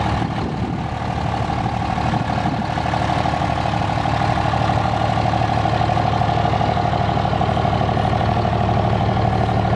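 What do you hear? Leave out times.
Dodge Ram Mega Cab pickup's Cummins turbodiesel idling steadily.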